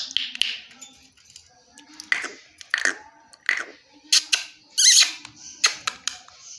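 Caged Indian ringneck parakeet making a string of short, sharp chirps and clicks, about a dozen at uneven intervals, one about five seconds in with a wavering pitch.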